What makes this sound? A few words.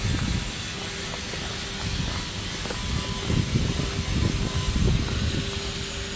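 hiss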